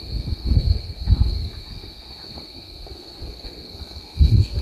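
Night insects trilling steadily in a high, thin, continuous chorus, with bursts of low rumble about a second in and again near the end.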